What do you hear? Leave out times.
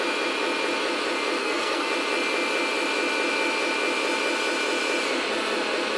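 Hydraulic pump of an RC truck's tipper trailer whining steadily as the tipper body lowers.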